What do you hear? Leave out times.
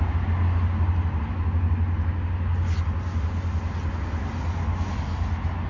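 Steady low motor rumble under a broad hiss of outdoor noise.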